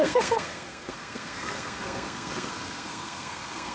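Small waterfalls running steadily over rocks into a pond, an even rush of water.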